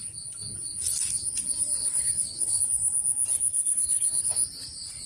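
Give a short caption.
Insects trilling in high-pitched, rapidly pulsing bouts that stop and start again several times, with occasional sharp clicks of chopsticks and porcelain bowls.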